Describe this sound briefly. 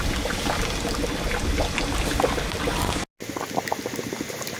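Maple sap at a rolling boil in a stainless steel evaporator pan.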